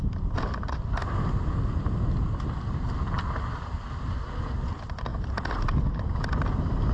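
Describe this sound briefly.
Mountain bike riding fast over a dirt track: wind rumbling over the camera microphone, tyres on loose dirt and gravel, and scattered clicks and rattles from the bike over the bumps.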